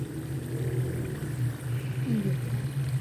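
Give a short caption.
Mini samosas deep-frying in hot ghee on a low flame: a steady bubbling sizzle. A steady low hum runs underneath.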